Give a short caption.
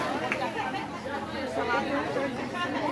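Indistinct talking from several people at once, no words clear.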